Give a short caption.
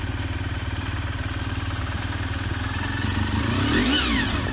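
Honda RVF400R (NC35) 400 cc V4 engine idling steadily.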